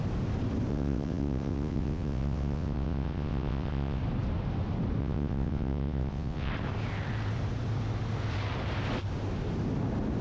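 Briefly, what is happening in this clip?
Freefall airflow blasting over an action camera's microphone during a skydive.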